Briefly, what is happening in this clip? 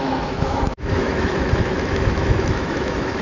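Bicycle rolling along a paved path, heard from a handlebar-mounted camera.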